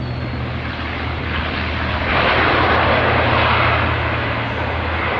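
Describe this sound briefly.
A Bombardier Dash 8 Q400 turboprop on its landing roll.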